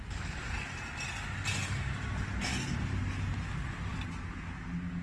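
Street traffic: a motor vehicle's engine running with a steady low hum over general street noise.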